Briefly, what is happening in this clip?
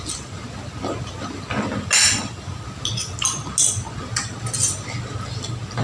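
Metal spoon and fork clinking against a ceramic plate while eating: a scattering of light clicks.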